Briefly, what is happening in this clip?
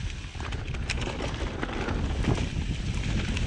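Mountain bike riding over rough trail: tyres rolling on dirt and stones with the bike rattling in many sharp clicks and knocks, and wind rumbling on the microphone.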